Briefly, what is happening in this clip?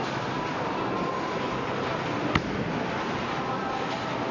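Bowling alley din: a steady rumble of bowling balls rolling down the wooden lanes.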